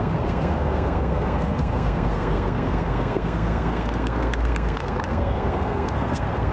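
Steady street traffic noise with a low rumble, with a few faint clicks scattered through it.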